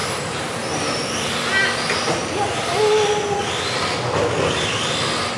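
Superstock-class electric RC touring cars racing, their motors whining up and down in pitch again and again as they accelerate and brake around the track, over a steady hiss of running cars.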